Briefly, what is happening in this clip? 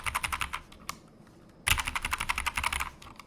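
Fast typing on a Glorious GMMK2 65% mechanical keyboard with pre-lubed 45 g Glorious Fox linear switches, several keys struck together in a key-rollover test.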